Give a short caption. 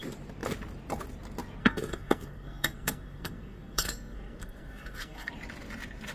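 A dozen or so irregular sharp knocks and clicks, spaced unevenly, the last one among the loudest. A short falling call comes just before them.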